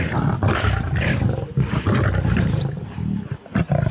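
Lions growling in a series of short bursts as they squabble over a kill.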